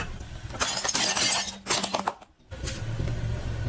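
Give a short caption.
A car tyre slowly rolling over and crushing small objects, with dense crackling and snapping over the car's low engine hum.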